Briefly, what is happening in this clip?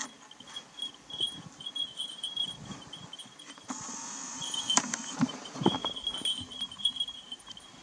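Insects chirping in a high, pulsing trill that comes and goes, with faint rustling and a few sharp clicks or cracks.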